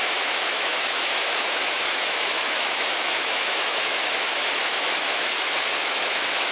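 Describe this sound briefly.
Rushing water, a steady even hiss that does not change or break.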